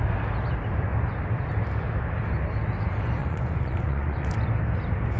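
Steady outdoor noise: a low, fluttering rumble with an even hiss above it and no distinct events.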